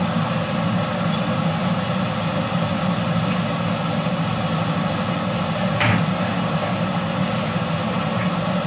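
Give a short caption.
Steady rushing hum of a gas stove burner on high under a carbon-steel wok, with a few single light knocks.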